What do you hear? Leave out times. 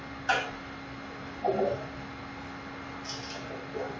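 Steady hum with one constant low tone.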